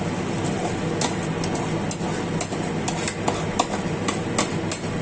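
Rice and lentils poured from a ceramic bowl into a kadai, a spoon scraping and tapping the bowl in a string of sharp clicks that crowd together near the end, over a steady hiss.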